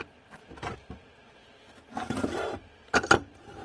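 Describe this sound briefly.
Metal snowmobile clutch parts handled and fitted together on a wooden workbench: the cover half of a CVTech primary clutch is set down onto its sheave. Scattered knocks and a scraping slide are heard.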